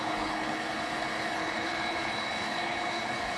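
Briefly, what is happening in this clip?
Starter of an Il-14's ASh-82T radial engine whining steadily, having just wound up to speed.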